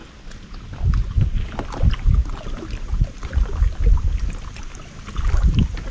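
Wind buffeting the microphone in irregular low gusts, with small waves lapping and splashing against a kayak's hull in scattered little ticks.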